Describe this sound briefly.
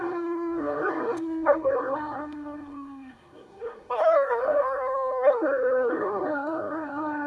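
A group of canids howling in chorus: several long, overlapping howls at different pitches, one low howl held and slowly falling while higher voices waver and break into short yips.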